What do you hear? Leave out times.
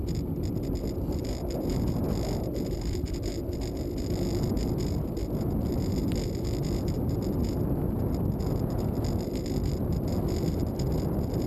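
Bicycle riding on a gravel forest road: a steady rumble of wind on a bike-mounted camera's microphone and tyres rolling over the loose surface, with frequent small rattles and knocks as the bike jolts over bumps.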